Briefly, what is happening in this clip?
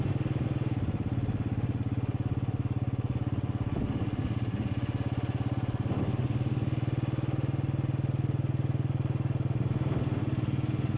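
Motorcycle engine running under way during a ride, a loud, steady drone whose pitch stays nearly constant.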